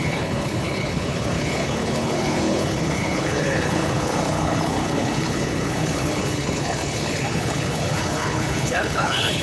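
Street crowd and traffic noise: many voices mixed with the steady running of car and motorcycle engines. Near the end a vehicle horn starts to sound.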